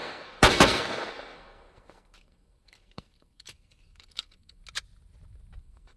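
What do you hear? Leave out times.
Flux Raider, a SIG P320 fire control unit in a shouldered chassis, being fired: three quick shots.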